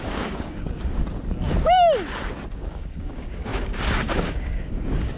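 Skis scraping and swishing through bumpy snow in a run of turns, with wind rumbling on the microphone. About two seconds in, a person gives one short high whoop that rises and then falls.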